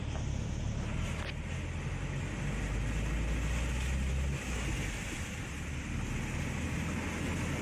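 Car cabin noise while driving through deep floodwater: a steady low engine and road drone under a constant rushing hiss of water around the car. The low drone eases about four and a half seconds in.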